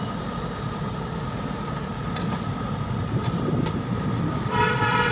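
Diesel engine of a JCB backhoe loader running steadily as it works its front bucket through wet mud, with a few faint knocks in the middle. About four and a half seconds in, a steady, horn-like pitched tone joins and holds.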